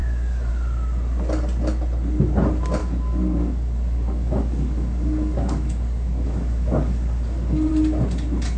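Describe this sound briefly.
Electric commuter train pulling away from a station, heard from inside the carriage. A steady low hum and a short falling whine come first.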